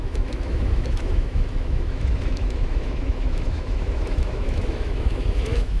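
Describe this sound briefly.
Mountain bike rolling along a dirt trail, tyres and frame rattling over the ground, with heavy wind buffeting the camera microphone.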